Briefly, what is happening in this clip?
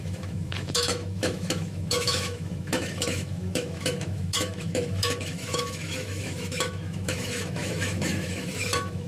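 Makhana (fox nuts) frying in mustard oil in an aluminium pot. A metal slotted spoon stirs them, making frequent clinks and scrapes against the pot over a sizzle, with a steady low hum underneath.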